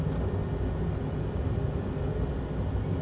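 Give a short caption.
Simulated jet engine noise from a Citation CJ flight simulator: a steady rumble with a faint hum, as the throttles are brought up for takeoff.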